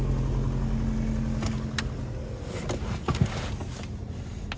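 An engine idling: a low, steady hum that weakens about three seconds in, with a couple of light clicks.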